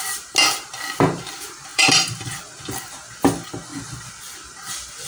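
Handfuls of oil-coated vermicelli being dropped into a metal steaming pot, with four light knocks and clinks against the pot and faint rustling of the strands between them.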